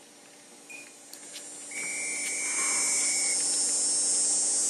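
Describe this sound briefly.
Interval timer counting down.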